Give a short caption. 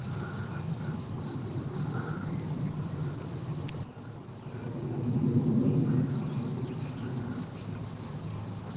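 Crickets chirping steadily in a meadow, a high-pitched, rapidly pulsing trill that never stops.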